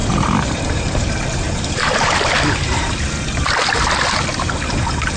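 Water splashing as a released snook kicks free of the angler's hands at the boat's side: two splashes, one about two seconds in and a louder one near four seconds.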